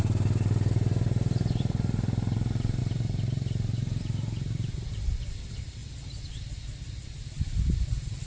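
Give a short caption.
A motor vehicle, most like a motorcycle, passing by.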